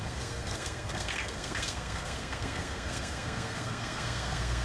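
Amtrak sleeping car running along the track, heard from inside the car as a steady low rumble with a few short clicks and rattles about a second in. The rumble grows louder near the end.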